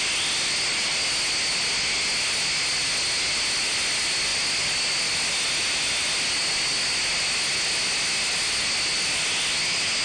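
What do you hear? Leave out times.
Blade 180QX micro quadcopter's four motors and propellers, heard through the camera it carries: a loud, steady high whine over hiss. The pitch wavers slightly a few times.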